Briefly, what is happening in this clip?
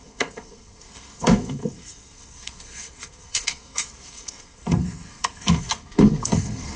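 Socket ratchet clicking in quick runs as it works the bolts of a VW T4's EGR valve, with scattered knocks of the tool against metal.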